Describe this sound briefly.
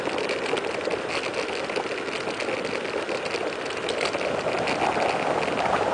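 Steady rush of wind and tyre noise from a mountain bike coasting fast downhill on asphalt.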